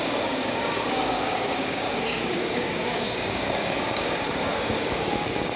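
Steady background noise of a large sports hall with faint, indistinct voices, and three short sharp clicks a second or so apart around the middle.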